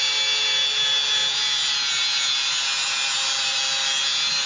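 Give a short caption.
Milwaukee corded angle grinder with a sanding disc grinding the steel edge of a shovel blade to sharpen it: a steady motor whine under the rasp of the disc on the metal.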